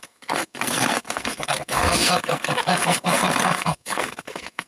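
Domestic geese coming up to the shed door over snow: soft crunching steps and short, low repeated calls.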